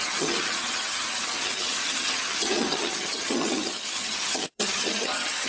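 Tempe cubes sizzling in hot oil and seasoning paste in a wok, stirred with a metal spatula that scrapes the pan now and then. The sound breaks off for an instant just under five seconds in.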